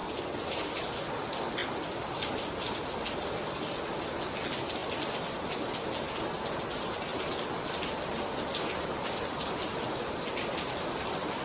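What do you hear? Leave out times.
Steady rain falling, with many individual drops pattering on a surface.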